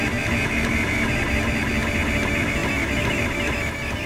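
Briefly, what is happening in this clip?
Rostock Max delta 3D printer running, its stepper motors whining in quick, shifting tones as the print head moves laying down infill.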